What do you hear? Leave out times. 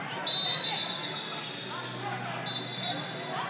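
Voices talking in a large hall.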